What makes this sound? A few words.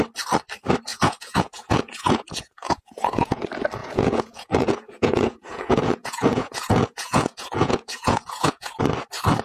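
ice chewing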